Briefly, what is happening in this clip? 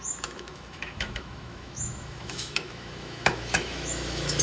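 Light metallic clicks and taps as steel fixture parts are handled and seated in a lathe's chuck.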